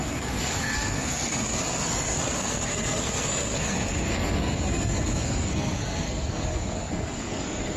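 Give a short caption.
Ocean surf breaking and washing over shoreline rocks.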